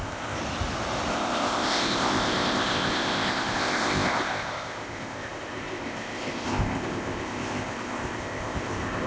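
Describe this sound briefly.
Ocean surf breaking and washing up the beach, with wind buffeting the microphone in low gusts.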